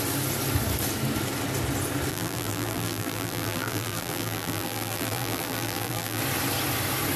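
Rendang sauce boiling in a frying pan, over a steady low hum, with a light knock about half a second in.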